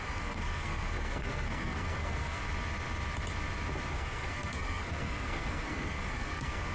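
Computer mouse buttons clicking: scattered single clicks and a couple of quick double clicks, over a steady background hum.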